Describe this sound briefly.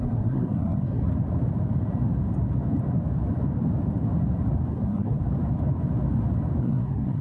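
Steady low rumble inside the cabin of an Airbus A330-200 taxiing on the ground, its engines running at low power. The noise holds level throughout with no build-up.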